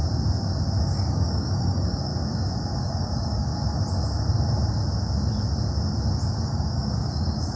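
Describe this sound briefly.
Continuous low industrial rumble from a neighbouring metal-casting plant (Casting Solutions), carried across the woods, with a steady high-pitched buzz on top and a few faint chirps.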